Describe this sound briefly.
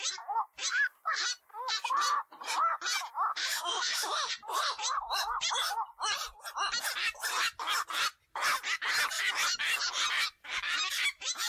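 Black-crowned night herons calling: many short calls in quick succession with only brief gaps.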